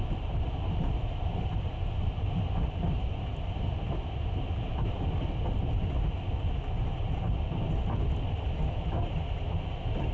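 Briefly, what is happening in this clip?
Moving passenger train heard from inside a carriage: a steady rumble of wheels on rails.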